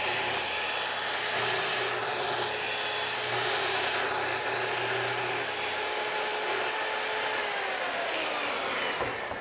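Festool track saw running and ripping through a wooden panel along its guide rail, a steady whine under the noise of the cut. Near the end the motor's pitch falls as it winds down after the cut.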